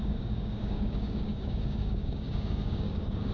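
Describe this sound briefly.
Motorcycle engine running at town speed, with wind buffeting the microphone.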